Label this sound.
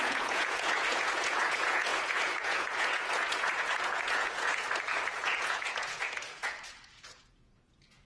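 applause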